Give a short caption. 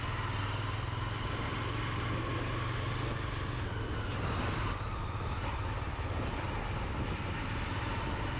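Motor vehicle engine running on the move, with a steady low rumble.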